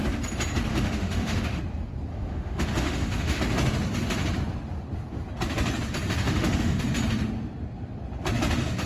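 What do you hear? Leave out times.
Freight train cars rolling past on the rails, mostly long autorack cars, giving a loud rumble and wheel rattle.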